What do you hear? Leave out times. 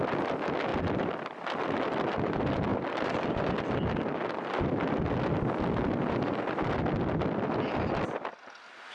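Wind buffeting the microphone from a moving car, over road noise.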